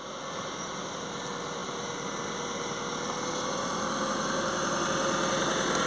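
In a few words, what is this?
vehicle engine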